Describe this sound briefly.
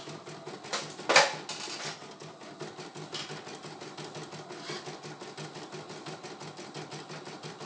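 CNY E900 computerised embroidery machine stitching a design, its needle running in a fast, even rhythm as the hoop moves the fabric.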